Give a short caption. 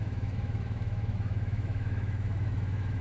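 Gas-powered golf cart engine running steadily as the cart drives along, a low even drone.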